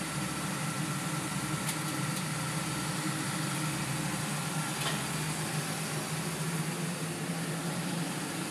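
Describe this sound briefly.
Mini rice sheller machine running steadily, belt-driven by a 20 hp electric motor, with a constant mechanical hum.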